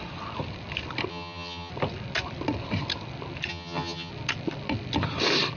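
Eating sounds of a person eating fried chicken with the fingers: scattered short clicks of chewing and of fingers picking at the plate, with one louder rushing noise lasting under half a second about five and a half seconds in.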